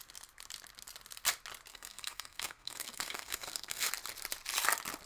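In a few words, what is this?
card pack wrapper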